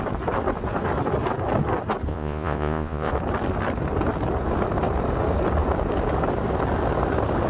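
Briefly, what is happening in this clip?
Wind buffeting the microphone of a camera outside a moving car's window, over steady low road and tyre noise from the car at highway speed.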